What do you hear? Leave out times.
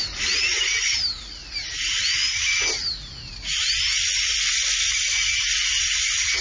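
High-speed dental air-turbine handpiece cutting on front teeth, running in repeated bursts with a high whine over a steady hiss. The pitch slides up as each burst starts and falls away as the turbine winds down between them.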